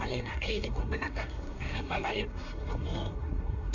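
Steady low rumble of a car heard from inside the cabin, with short bits of indistinct voices over it.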